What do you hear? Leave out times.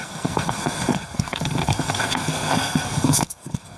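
Footsteps on dry leaf litter and twigs on a forest floor.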